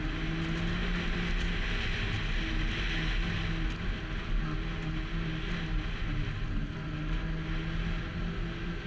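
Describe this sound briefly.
Snowmobile engine running under way.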